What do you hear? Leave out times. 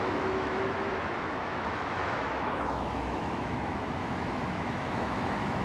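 Steady wash of freeway traffic: tyre and engine noise from many vehicles running together.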